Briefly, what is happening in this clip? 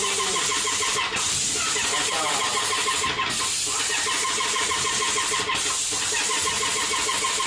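e-Power X9 airless paint sprayer running while paint is sprayed: the pump drones with a fast, even pulsing buzz over the hiss of paint from the spray gun.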